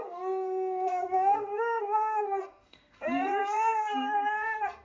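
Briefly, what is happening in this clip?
Siberian husky howling in two long, wavering calls.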